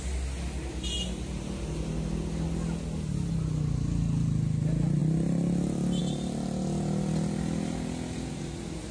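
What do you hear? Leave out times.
Large diesel coach buses running close by at a roadside stop, with a low steady drone.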